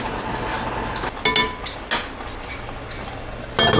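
Kitchen clatter: a few light, sharp clinks of utensils against dishes, then a louder ringing clatter near the end.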